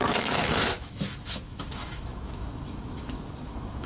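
A deck of tarot cards riffle-shuffled once, a brief fluttering burst lasting under a second, followed by a few soft clicks of the cards being handled.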